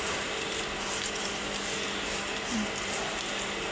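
Zipper pin-box frame-removing and combination machine running with a steady hum: an even noise with two faint held tones, one low and one a little higher.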